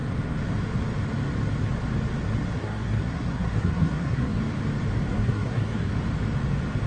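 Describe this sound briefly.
Inside an R160 Kawasaki subway car as it pulls out of a station and runs into the tunnel: a steady low rumble of wheels and running gear.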